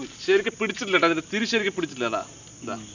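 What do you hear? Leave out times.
Crickets making a steady high drone, under louder people's voices talking.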